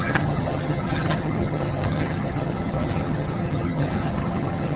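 Fried rice being stir-fried in a pan with wooden spatulas: a steady rushing noise, with the spatula scraping and knocking against the pan a few times.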